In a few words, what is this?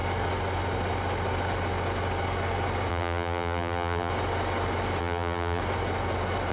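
diesel locomotive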